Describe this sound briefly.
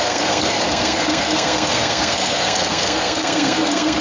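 Model trains running on metal track, a steady rolling noise of wheels on rails with their motors.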